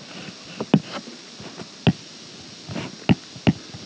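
Stylus tapping on a tablet screen while handwriting: about six sharp, irregular clicks, the first one the loudest.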